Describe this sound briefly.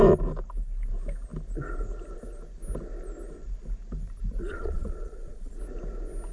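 Water sloshing and bubbling around an underwater camera, over a low rumble.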